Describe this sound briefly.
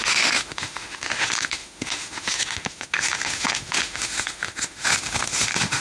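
A paper mailing envelope being torn open and crinkled by hand, with irregular rips and crackling handling noise.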